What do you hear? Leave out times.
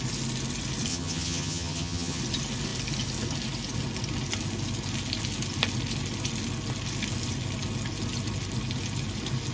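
Flour-coated chicken drumsticks (karaage) shallow-frying in hot oil in a frying pan: a steady bubbling sizzle, with a few faint clicks and pops as metal tongs turn the pieces.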